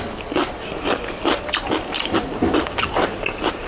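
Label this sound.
cucumber chewing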